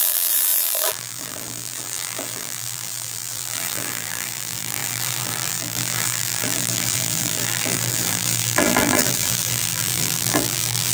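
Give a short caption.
Pork and potato pieces sizzling in a metal kadai while a wooden spatula stirs them, with scrapes and knocks of the spatula against the pan.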